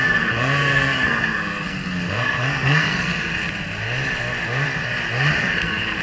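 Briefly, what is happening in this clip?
Ski-Doo 800 E-TEC two-stroke snowmobile engine with an MBRP aftermarket exhaust, revving up and down over and over as the sled ploughs through deep snow.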